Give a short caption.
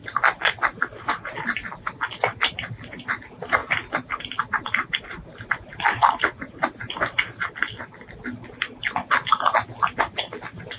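Close-miked chewing and biting: a continuous run of short mouth clicks and smacks.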